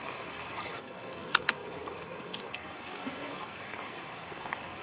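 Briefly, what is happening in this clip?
Shallow mountain stream running over rocks, steady, with a few sharp knocks.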